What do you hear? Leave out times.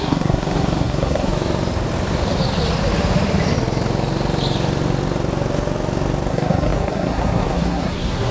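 A go-kart's engine running hard on track, its note rising and falling with the throttle through the corners. Several short high squeals come in along the way, typical of kart tyres sliding on smooth concrete.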